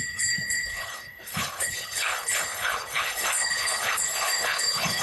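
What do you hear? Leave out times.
Goat being milked by hand.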